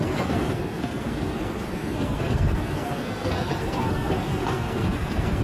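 Steady low rumble of factory background noise, with several dull knocks as heavy plaster mould sections are lifted and set against each other.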